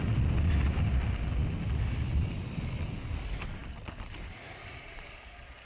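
Wind buffeting an action-camera microphone and mountain bike tyres rumbling over a gravel trail at speed, with a couple of sharp clicks about three and a half seconds in. The rumble dies down steadily over the second half.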